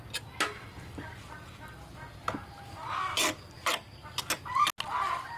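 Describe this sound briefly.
Chickens clucking and a rooster crowing at intervals.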